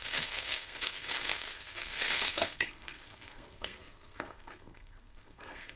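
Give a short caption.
Clear plastic wrap crinkling and tearing as it is pulled off by hand, in two spells.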